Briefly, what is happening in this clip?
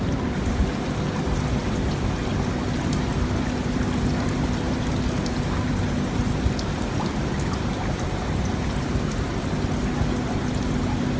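Water running down a stone water-wall fountain: a steady trickle and splash, with a low hum that comes and goes.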